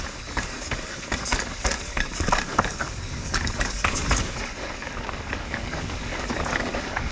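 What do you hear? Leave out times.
Trek Slash full-suspension mountain bike riding fast down a rough trail: tyres rolling and skittering over the ground, with a continual rattle of quick knocks and clicks from the bike. Wind rumbles on the microphone.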